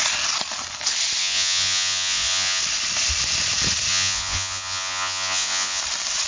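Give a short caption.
Food sizzling in a frying pan.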